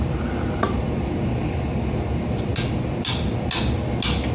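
Four sharp metal clinks about half a second apart, from a metal measuring spoon being tapped with a butter knife over a mixing bowl to knock out the last of the baking powder.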